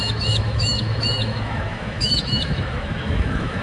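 A bird calling in two quick runs of short, sharply hooked chirps, several a second: one run in the first second and a half, then a brief second run a little past two seconds in. Under it is the low, steady rumble of a distant fighter jet, swelling slightly near the end.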